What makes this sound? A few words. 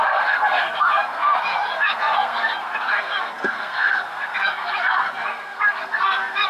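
goose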